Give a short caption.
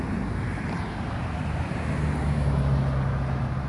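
Road traffic passing: trucks and cars going by.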